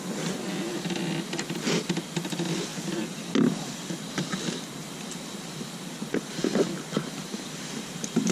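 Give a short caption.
Handling noise on a plastic fishing kayak as a freshly landed small bass is unhooked with pliers: scattered clicks, rustles and knocks.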